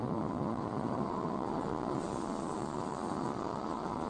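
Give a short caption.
Chiltern Railways diesel multiple unit running into the station past the platform.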